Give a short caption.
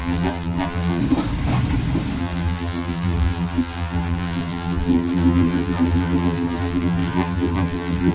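Pakistan Railways Awam Express passenger coach running along the track, heard from inside by an open window: a steady rumble of steel wheels on rail with irregular clicks and knocks over the rail joints.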